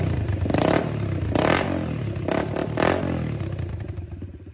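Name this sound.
motorcycle engine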